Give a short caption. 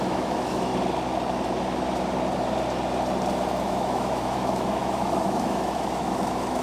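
RK 37 compact tractor's diesel engine running steadily under load while it pulls a PTO-driven rotary cutter (brush hog) mowing through grass.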